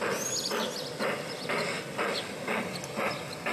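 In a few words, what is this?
model locomotive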